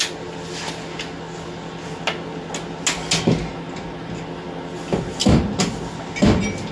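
Hand tools clinking and knocking against metal as a socket and extension are handled at a car's front wheel hub. The knocks are scattered and irregular, and the two loudest land about five and a half and six and a half seconds in. A faint steady hum runs underneath.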